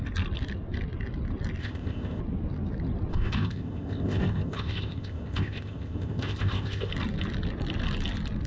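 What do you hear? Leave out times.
Steady wind and road rumble on a bicycle-mounted action camera.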